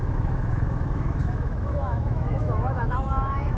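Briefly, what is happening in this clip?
Scooter and motorbike engines running in slow, packed street traffic, a steady low rumble, with people's voices talking over it.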